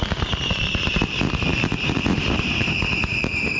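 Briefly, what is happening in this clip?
Fireworks going off close by. First comes a dense rushing hiss from a spark fountain.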